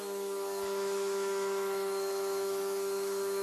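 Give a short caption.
Eureka Maxima upright vacuum cleaner running steadily as it is pushed over a rug, a level motor hum with a thin high whine.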